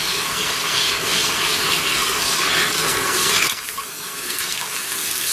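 Water sloshing and hissing in a hot cast-iron roaster as a silicone brush scrubs it clean straight after cooking. The noise drops quieter about three and a half seconds in.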